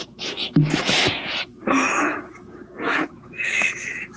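Handling noise from a phone camera being moved and set down: a sharp knock about three-quarters of a second in, then several short rustles of a fabric blanket.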